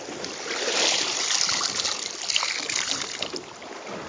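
Seawater splashing and sloshing against the side of a small boat in a choppy sea, loudest through the middle and easing off near the end.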